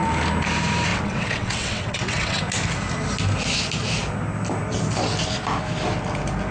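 Scissors cutting through a paper pattern sheet: a string of irregular snips and sharp clicks of the blades, with the paper rustling as it is turned.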